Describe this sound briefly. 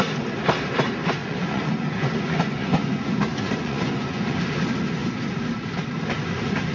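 Passenger coaches of a moving train rumbling along.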